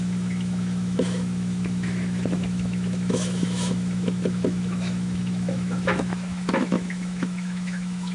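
Steady low electrical hum from the aquarium's equipment, with a handful of faint short clicks and taps scattered through it.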